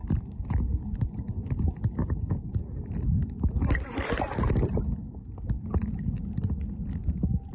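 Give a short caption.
Underwater sound picked up by a submerged camera.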